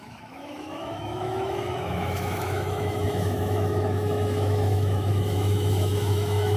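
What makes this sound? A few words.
reversing alarm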